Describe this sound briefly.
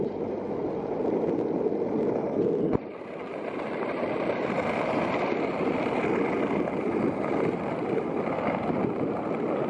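Steady rolling rumble of small wheels on rough tarmac, with wind on the microphone.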